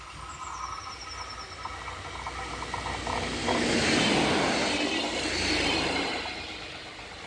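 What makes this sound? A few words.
train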